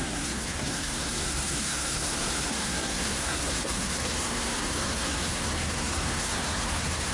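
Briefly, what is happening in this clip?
Steady hiss and wash of bicycle tyres running through shallow floodwater, with air rushing past as the bike is ridden.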